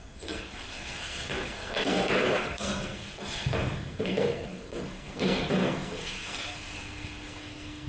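Handling sounds on a bench: rustles and knocks, with one sharp click about two and a half seconds in, as a hand moves to the variac knob. A faint steady hum starts near the end.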